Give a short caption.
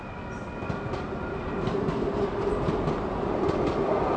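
Siemens Duewag U2A light rail train approaching and passing through a grade crossing, getting louder as it arrives, its wheels clicking over the rail joints and crossing. Over it, the crossing's warning bells ring steadily.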